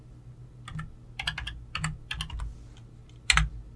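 Typing on a computer keyboard. A quick run of keystrokes starts about a second in and lasts under two seconds, then one louder keystroke comes near the end.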